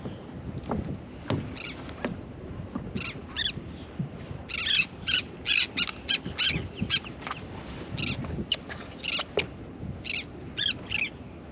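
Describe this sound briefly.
Seabirds calling overhead.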